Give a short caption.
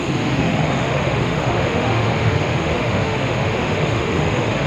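Muddy floodwater rushing in a torrent and pouring over a washed-out road edge: a loud, steady rush of water.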